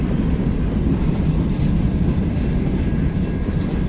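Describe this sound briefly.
Freight cars rolling past on steel wheels: a steady, loud rumble of wheels on rail, with a faint steady high tone throughout.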